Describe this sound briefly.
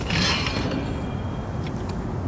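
Hydraulic floor jack being worked under a car and released so the car comes down, over a steady low rumble.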